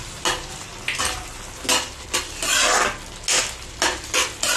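Metal spoon stirring thick carrot halwa in a stainless steel pan, with irregular scrapes and clicks of the spoon against the pan; the sharpest click comes about three seconds in.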